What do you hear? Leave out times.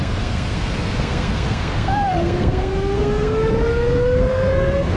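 Wind buffeting the microphone over surf breaking on the beach, with a steady rush of noise.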